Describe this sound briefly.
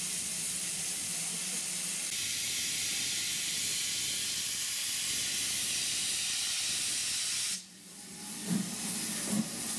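Steady hiss of steam escaping from a GWR 0-6-2T tank locomotive standing with its train.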